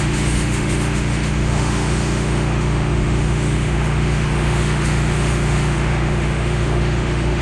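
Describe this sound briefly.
A boat's motor running steadily: a low, even hum made of several steady tones under a constant hiss.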